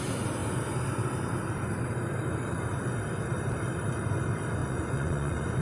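Steady road and engine noise heard inside a car's cabin while it drives.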